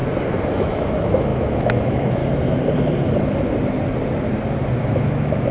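Steady low rumble of road traffic from cars moving along a busy road, with a single small click about one and a half seconds in.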